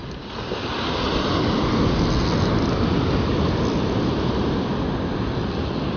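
Beach ambience: a steady rushing of wind and surf that swells about half a second in and then holds.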